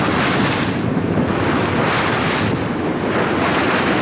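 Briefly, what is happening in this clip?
Sea water rushing and splashing past the hull of a moving tour boat.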